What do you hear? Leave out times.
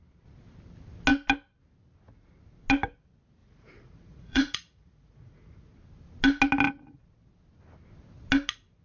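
Spent cartridge cases dropped one at a time. The first few land on tile and bounce, a quick run of clinks dying away with a high ring.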